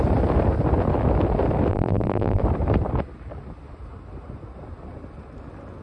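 Strong wind buffeting the microphone, a loud gusty rumble that drops abruptly a little past three seconds in to a much softer rush of wind.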